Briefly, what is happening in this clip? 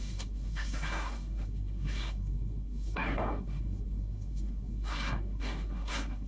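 Hands rolling thin pastry dough around a long wooden rolling pin on a floured board: repeated soft swishes of rubbing and scraping, with several light knocks of the pin against the board.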